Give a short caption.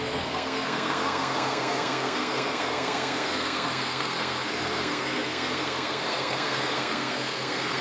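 Racing kart engines, several four-stroke karts running hard together as they pass through the corners.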